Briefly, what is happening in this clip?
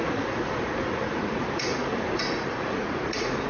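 Relay inside an OKOS 1-channel mini smart switch clicking on and off as it is toggled from its phone app, about seven short sharp clicks, loosely in on-off pairs.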